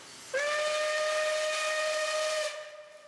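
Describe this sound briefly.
Steam locomotive whistle.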